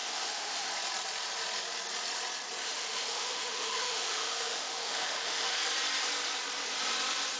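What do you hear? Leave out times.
Engine-driven pressure washer running steadily while a rotary surface cleaner sprays the brick pavers, the engine's pitch wavering slightly.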